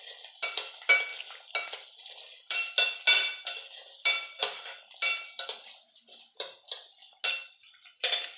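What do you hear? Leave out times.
Metal spoon stirring carrots and onions in a pot, clicking and scraping against the pot's sides in quick, irregular strokes with a metallic ring. A faint sizzle of the vegetables frying in oil runs underneath.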